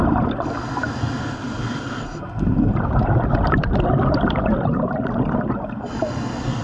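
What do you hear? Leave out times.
Scuba diver breathing through a regulator underwater.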